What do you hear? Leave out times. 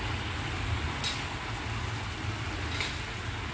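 Meat sizzling in hot oil in a large kazan for Uzbek plov, stirred with a long-handled skimmer that knocks sharply against the pot a few times, over a steady low rumble.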